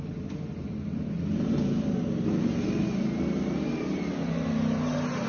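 Race superbike engines running and being revved, swelling about a second in as a bike pulls away.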